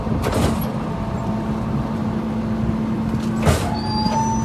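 Rear-loader garbage truck running its packer: a steady engine and hydraulic hum, a knock near the start, a louder metal clank just before four seconds in, then a high squeal that holds.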